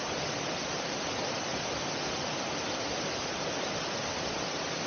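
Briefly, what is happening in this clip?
Steady rush of stream water pouring over a low check-dam weir into a pool, an even unbroken noise.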